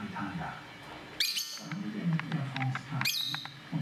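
Lovebird calling: two sharp, loud calls about a second and a half apart, with a few short, softer chirps between them, over a low background murmur.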